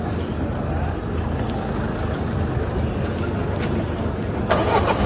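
Steady low rumble of motor traffic, with a louder, hissing surge of a passing heavy vehicle near the end. A high, thin chirp repeats about three times a second throughout.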